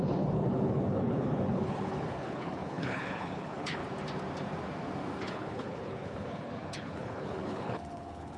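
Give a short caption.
Scattered metal knocks and clanks while a cargo net and steel cable are handled over a loaded trailer.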